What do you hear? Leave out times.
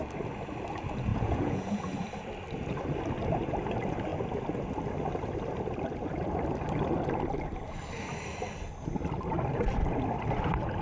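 Scuba diver breathing through a regulator underwater, heard through a camera's waterproof housing.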